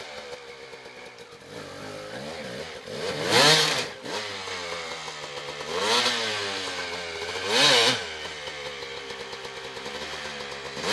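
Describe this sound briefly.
Dirt bike engine revved in repeated bursts, its pitch climbing and dropping with each blip of the throttle.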